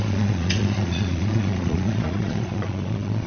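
Steady low machine hum with a light clink about half a second in.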